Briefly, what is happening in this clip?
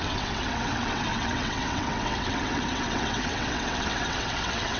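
TAFE 5900 DI tractor's diesel engine running steadily under load, driving a rotary tiller through wet mud.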